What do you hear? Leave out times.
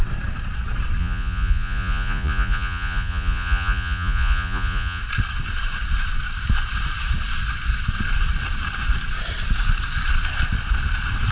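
Skis sliding over groomed, packed snow in a steady hiss.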